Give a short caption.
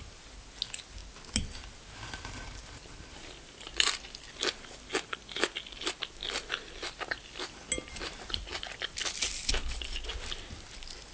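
Close-miked chewing of crunchy raw leafy salad: irregular crisp crunches and mouth sounds as the leaves are bitten and chewed.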